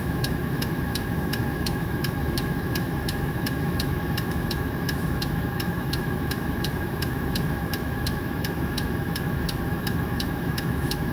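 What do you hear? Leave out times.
Car engine idling, heard from inside the cabin, with a fast, even ticking all the way through.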